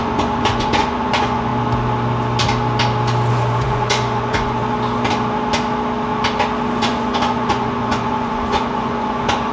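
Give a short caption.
Microwave popcorn popping in its bag inside a running microwave oven.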